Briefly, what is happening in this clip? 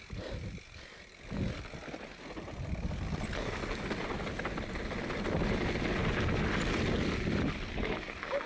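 Mountain bike riding down a dirt and loose-rock trail: wind buffeting the microphone mixed with the rattle and crunch of tyres and bike over the ground.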